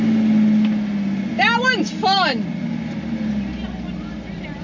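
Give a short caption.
A Jeep's engine crawling in low gear, heard from inside the cab: a steady low note.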